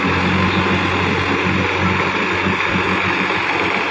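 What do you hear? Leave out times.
Sonalika DI-50 RX tractor's diesel engine running steadily under load while tilling a flooded, muddy paddy field.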